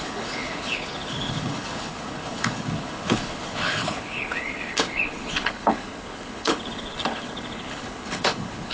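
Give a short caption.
Kitchen knife striking a wooden cutting board while cutting lamb: scattered single knocks.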